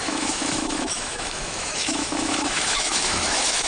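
A metal detector sounding a few short, low beeps, two near the start and two about halfway through, over the scrape and rustle of digging in dry leaf litter and soil.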